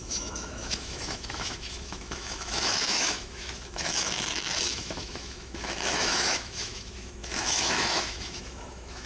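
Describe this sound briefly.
A large steel cleaver slicing down through a sheet of paper held in the hand, about six short cutting strokes, the paper partly tearing rather than parting cleanly: a sign the cleaver's edge might need a touch up.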